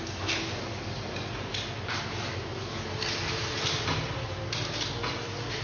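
Boning knife scraping and cutting along the bone of a raw meat joint, with short metallic scrapes and clinks from the blade and the steel mesh glove, over a steady low background hum.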